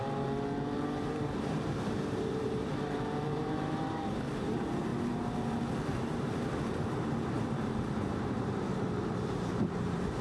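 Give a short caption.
Porsche flat-six engine heard from inside the cabin, revs climbing and falling with throttle and gear changes.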